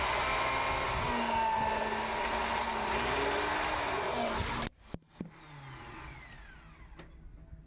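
Small electric power tool, likely a drill, running with its pitch rising and falling as the speed varies, then cutting off abruptly about four and a half seconds in. Scattered clicks and knocks follow.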